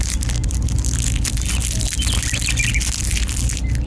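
Dry, crumbly soil crunching and crackling as a metal-tipped tool is dug into it, a dense irregular crackle that stops shortly before the end. A few faint bird chirps follow.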